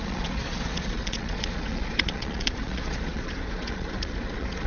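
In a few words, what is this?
engine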